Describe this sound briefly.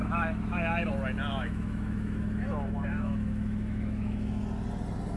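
An old hearse's engine idling steadily.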